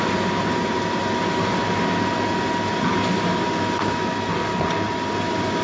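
Kitchen range hood fan running with a steady whir and a thin, even whine. Two light knocks come about three and a half and four and a half seconds in.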